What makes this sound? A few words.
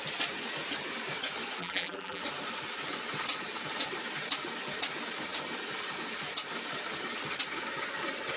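water pump engine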